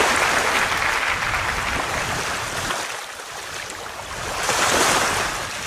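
Ocean surf washing on a shore: one wave surges near the start and fades, and another swells and breaks about five seconds in.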